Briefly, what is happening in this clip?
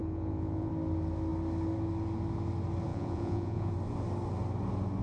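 Bass boat's outboard motor throttling up.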